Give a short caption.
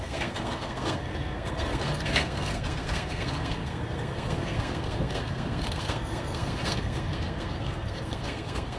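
Semi truck running down the road: a steady low drone of engine and road noise, with frequent clicks and rattles throughout.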